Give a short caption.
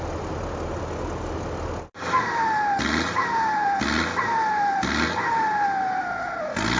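Diesel engine of a Tamco rice combine harvester idling steadily.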